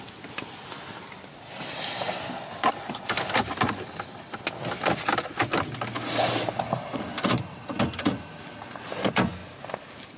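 Irregular sharp clicks and knocks inside a car's cabin, starting about one and a half seconds in and coming thick and fast until near the end.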